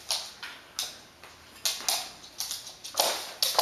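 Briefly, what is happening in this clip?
Lhasa Apso in a plastic cone collar moving about on a hardwood floor and rug.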